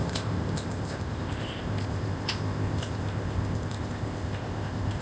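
Scattered small clicks and wet smacks of people eating a meal by hand, over a steady low hum.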